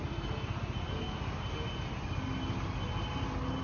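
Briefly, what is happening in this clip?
Water tanker truck's engine running steadily as it moves slowly along the street, with the hiss of water jetting from its front spray nozzle onto the road.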